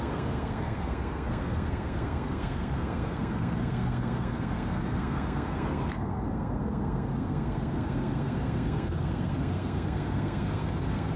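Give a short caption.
City road traffic dominated by heavy diesel trucks, among them a KamAZ-53228 truck crane, running and moving off with cars passing.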